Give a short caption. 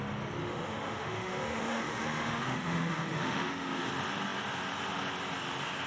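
Diesel engine of a red International Harvester pulling tractor at full throttle, pulling a sled. It climbs to a steady high-revving run.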